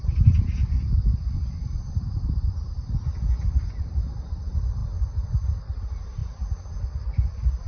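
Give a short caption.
Background chorus of insects.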